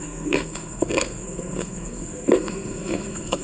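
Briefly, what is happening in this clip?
Crisp bites and chewing of dry multani mitti (Fuller's earth clay) chunks.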